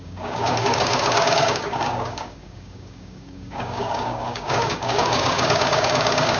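Electric sewing machine stitching in two runs: it sews for about two seconds, stops for just over a second, then starts sewing again about three and a half seconds in.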